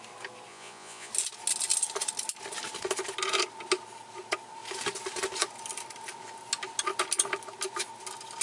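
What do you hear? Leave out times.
Steel parts clinking and clattering: bolts, nuts, washers and steel linkage arms of a homemade power hammer handled and bolted together, in irregular sharp clicks and knocks.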